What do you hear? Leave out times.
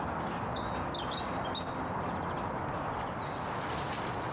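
Birds chirping in many short, high calls over a steady background hiss, with faint footsteps through grass.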